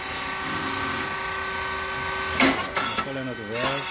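Steady hum of a rice cake machine's motor and hydraulic pump running, with brief rustling or knocking bursts just over halfway through.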